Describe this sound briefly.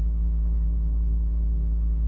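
Loud, steady electrical mains hum with a buzz of many overtones, picked up on the recording, and a few faint clicks.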